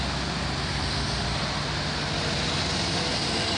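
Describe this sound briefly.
Road traffic passing below on a multi-lane road.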